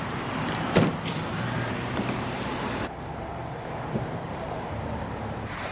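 Steady vehicle running noise with a low hum, dropping to a quieter level about two and a half seconds in, with a sharp knock about half a second in and another near the end.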